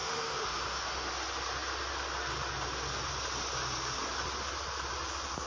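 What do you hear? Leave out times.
Heavy diesel engines of a Caterpillar excavator and a dump truck running steadily.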